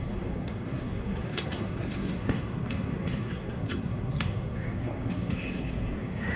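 Eating sounds: chewing, and fingers mixing rice with curry on a steel plate. A few sharp clicks stand out, the loudest about one and a half seconds in, over a steady low hum.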